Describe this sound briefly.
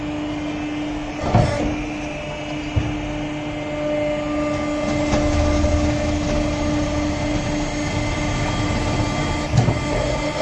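VARMO feeding machine running with a steady, even motor hum, with a few sharp knocks now and then.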